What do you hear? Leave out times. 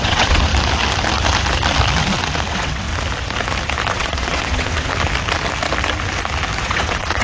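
Rain falling on a tarp and the foliage around it: a steady, dense patter of many small drop hits.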